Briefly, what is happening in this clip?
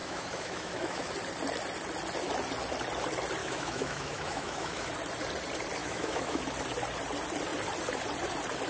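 Water of a small irrigation channel flowing and rippling over its bed, a steady rushing noise.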